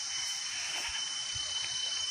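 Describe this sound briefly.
Field insects chirring in a steady high drone.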